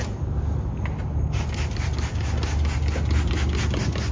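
Cloth rubbing against the outside of a Camaro ZL1's rear window glass: quick back-and-forth wiping strokes, coming faster and stronger from about one and a half seconds in.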